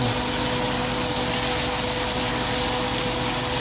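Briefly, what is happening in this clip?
Smelts sizzling steadily in hot oil in a cast iron skillet, over a steady low hum.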